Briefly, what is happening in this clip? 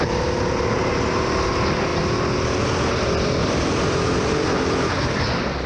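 Go-kart engine running hard under the driver, its pitch rising as it accelerates out of corners and dropping as it slows into them, several times over. A steady rushing noise of wind and tyres runs underneath.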